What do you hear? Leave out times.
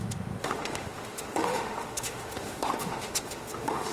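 Tennis rally on a hard court.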